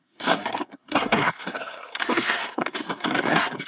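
About four short bursts of rustling, scraping noise close to the microphone, separated by brief quiet gaps.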